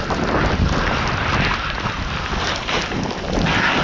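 Wind rushing over the microphone of a first-person camera as a snowboarder rides fast through deep powder snow, a steady rumbling rush with the board's slide through the snow underneath.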